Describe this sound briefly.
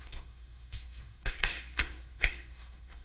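Steel combination wrench clicking and clinking on nuts on the BC-348 receiver's metal front panel as they are loosened, with scattered sharp metallic clinks.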